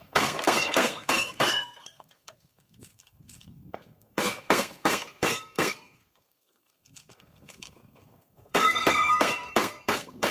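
Three rapid strings of shots from a Benelli M2 semi-automatic shotgun, each shot with a short metallic ring from a steel plate target being hit. The strings come about half a second in, around four and a half seconds in and about eight and a half seconds in, with pauses between them for reloading.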